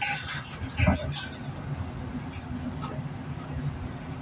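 Steel meat hooks clinking against the overhead rail as a beef hindquarter is handled and hung, a quick run of metallic clinks in the first second and a half, then a steady low hum.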